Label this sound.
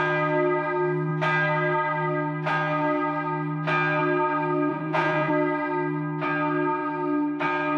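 church bell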